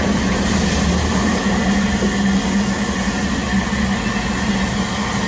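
LG front-load washing machine's direct-drive motor turning the drum in a wash cycle: a steady hum with a faint high whine, running smoothly without jerking or knocking now that its faulty Hall sensor has been replaced.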